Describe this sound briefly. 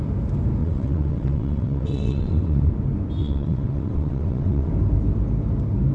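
Steady low rumble of a car's engine and tyres on the road, heard from inside the cabin while driving in city traffic.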